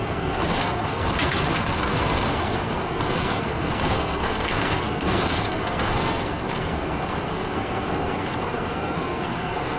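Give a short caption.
Cabin noise of an MCI D4000 coach bus on the move: its Detroit Diesel Series 60 inline-six diesel and the road run as a steady rumble.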